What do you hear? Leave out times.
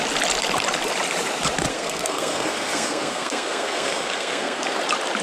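Steady rush of a river rapid flowing past.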